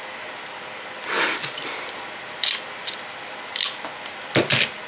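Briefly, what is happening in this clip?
Small mosaic tools and glass pieces being handled on a work table: a soft rustle.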